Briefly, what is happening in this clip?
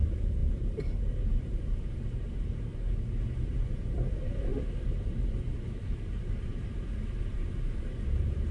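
A car driving on a snow-covered road: a steady low rumble of engine and tyres.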